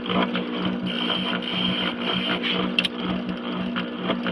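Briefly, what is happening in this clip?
Benchtop spindle sander running with a steady hum while the curved edge of a fibreboard jig piece is worked against its sanding drum; the hiss of sanding swells and fades as the piece is pressed on and eased off along the contour.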